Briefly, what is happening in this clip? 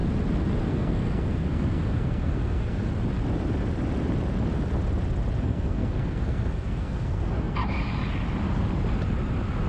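Steady cabin drone of a Cessna 172SP in flight: its four-cylinder Lycoming engine and propeller running at a constant setting.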